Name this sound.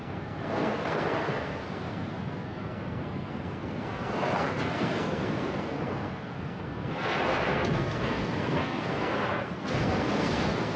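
ocean water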